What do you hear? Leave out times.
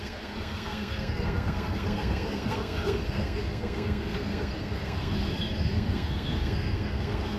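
Freight train of tank cars rolling steadily past at close range: a continuous rumble of steel wheels on the rails.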